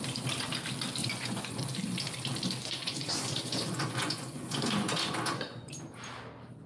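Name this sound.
water tap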